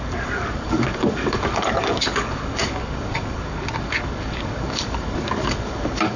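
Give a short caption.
Irregular light clicks and taps in small clusters: small tools and parts being handled on a workbench.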